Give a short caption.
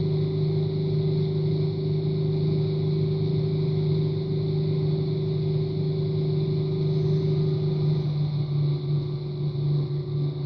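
Electric potter's wheel motor running with a steady low hum while clay is thrown on it, with a fainter higher whine that shifts slightly in pitch now and then.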